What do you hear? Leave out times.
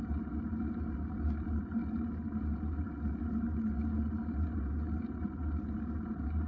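Steady low rumble of wind on the microphone and road noise from a bicycle riding along a paved road.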